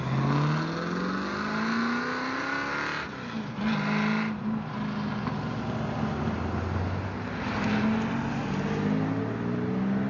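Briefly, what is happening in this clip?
Classic American cars accelerating away one after another.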